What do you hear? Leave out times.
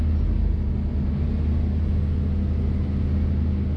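Log loader's diesel engine running steadily with a low rumble, heard from inside the operator's cab.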